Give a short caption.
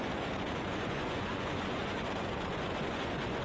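Loud, steady rushing noise that overloads the microphone, with no speech heard through it.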